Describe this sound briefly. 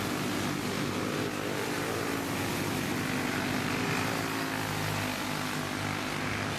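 Several racing kart engines running hard together as a pack of karts laps the track, a buzzing engine note whose pitch rises and falls with their speed through the corners.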